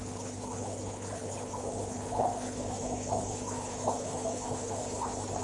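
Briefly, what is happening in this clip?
Aquarium pump humming steadily, with water bubbling in irregular spurts over it.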